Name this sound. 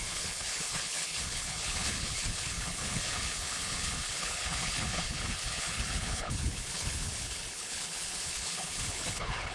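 cutting torch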